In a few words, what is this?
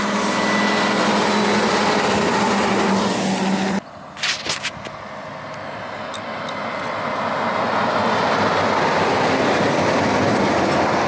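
truck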